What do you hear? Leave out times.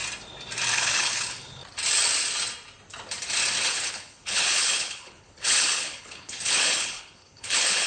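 Manual chain hoist hauled hand over hand while lifting a small car. The hand chain rattles and the hoist's ratchet clicks, first in slower, uneven pulls.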